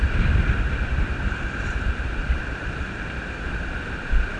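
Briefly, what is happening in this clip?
Steady rush of a stream flowing through a rocky gorge.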